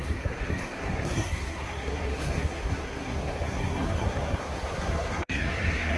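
Truck engine running steadily to drive a truck-mounted knuckle-boom crane lifting a bundle of timber, a low rumble with a brief dropout about five and a half seconds in, after which the engine hum is steadier.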